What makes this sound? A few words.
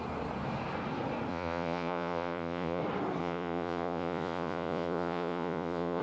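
jet airliner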